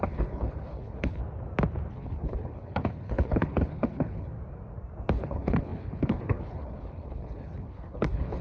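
Aerial firework shells bursting in an irregular series of sharp bangs, some single and some in quick clusters of several, the thickest about two and a half to three and a half seconds in and again around five and a half seconds in, over a steady low rumble.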